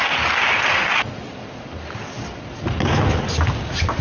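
Table tennis ball being played in a rally: sharp, irregularly spaced clicks of the celluloid-type ball off bats and table, starting about three seconds in, the first the loudest. Before them, a steady hall noise that cuts off suddenly about a second in.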